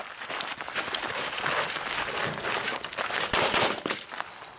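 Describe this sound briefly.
Gen 3 Glock 34 9mm pistol fired over and over through a practical-shooting stage: quick pairs and runs of shots, with short gaps between groups.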